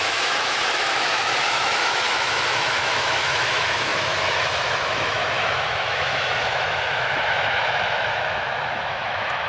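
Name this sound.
jet airliner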